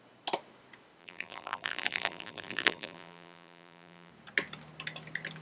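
Typing on a computer keyboard: a single keystroke about half a second in, then a quick run of keystrokes over the next two seconds and another short run near the end.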